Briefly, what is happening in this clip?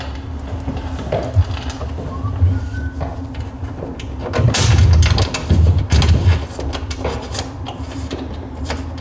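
Metal bolts and bumper hardware clicking and clattering as bolts are set by hand into a snowmobile's rear tunnel.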